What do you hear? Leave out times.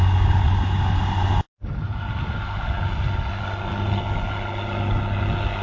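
Ford farm tractor's diesel engine running steadily under load while pulling a rotary tiller through a flooded rice paddy.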